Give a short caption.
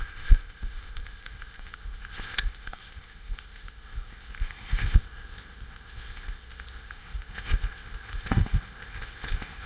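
Mountain bike descending a rough dirt trail at speed: tyres on loose dirt, the chain and frame rattling, and frequent sharp knocks as the bike hits bumps, over a constant low rumble.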